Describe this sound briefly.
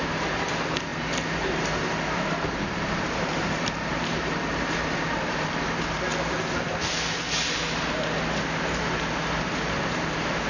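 Steady, loud machinery drone with a constant low hum inside a rock tunnel under construction.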